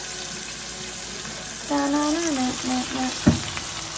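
Rice sizzling in a frying pan on the stove as red kidney beans are tipped in. A short hummed note comes about halfway through, and a single knock follows just after.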